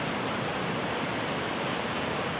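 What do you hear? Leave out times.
Swift Brook running high and rushing over rocky rapids in whitewater.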